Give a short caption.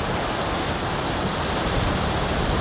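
Steady rushing wind noise with irregular low rumbling, like wind buffeting the microphone.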